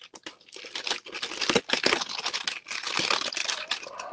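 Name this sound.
cellophane wrap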